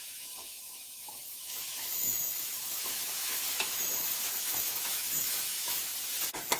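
Chopped white onions sizzling in bacon grease in a stainless steel stockpot as they sweat and are stirred with a spoon; the sizzle grows louder about one and a half seconds in, with a few sharp clicks near the end.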